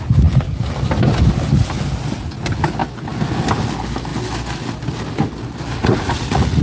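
Flattened cardboard boxes being shoved and dragged around inside a metal dumpster, with irregular scrapes and knocks, over wind on the microphone.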